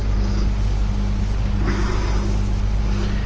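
A steady low hum with a constant background hiss.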